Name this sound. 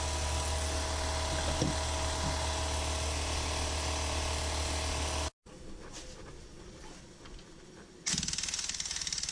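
impact wrench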